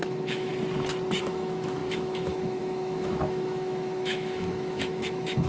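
Laundry being handled inside the drum of a front-loading washing machine: soft fabric rustles and a few light knocks and clicks, over a steady hum.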